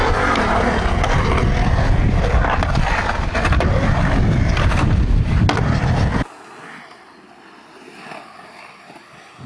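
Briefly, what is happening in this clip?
Skateboard wheels rolling on the concrete of a skatepark bowl.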